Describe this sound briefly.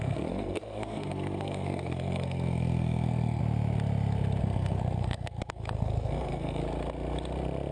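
Supermoto motorcycle engine heard from a camera mounted on the bike, revving up through the gears and dropping back again and again as the rider accelerates and brakes through the corners.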